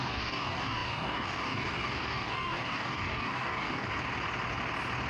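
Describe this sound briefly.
Heavy-haul diesel tractor truck running steadily as it rolls slowly past, with an even hiss of tyres on the wet road.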